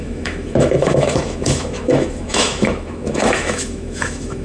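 A cardboard box and its paper card being handled: a string of light taps, knocks and scuffs of paperboard, spread over about three seconds.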